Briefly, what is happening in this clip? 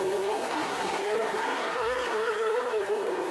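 Several autocross buggies' engines running hard at high revs, their overlapping pitches rising and falling as the pack accelerates through a dirt-track turn.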